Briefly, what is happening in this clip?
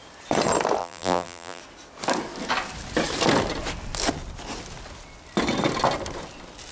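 Clay bricks being set down and stacked under a steel saw frame on cardboard: a series of hard clunks and gritty scrapes of brick on brick.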